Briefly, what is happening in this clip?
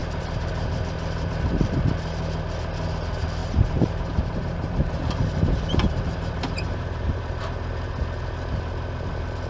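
Farm tractor engine running at idle.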